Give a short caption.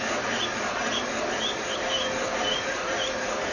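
A Sunnen VGS20 seat and guide machine is turning a profile cutter, cutting a new enlarged intake valve seat in a Fiat X1/9 aluminium cylinder head.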